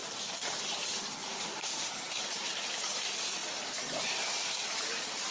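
Dry fallen leaves crackling and rustling, with many small irregular clicks like steps through leaf litter, over a steady high-pitched hiss.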